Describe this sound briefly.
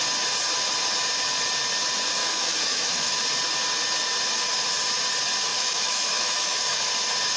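CNC router spindle running steadily as it carves a polystyrene foam block turned on a rotary axis: a continuous high whine with cutting hiss.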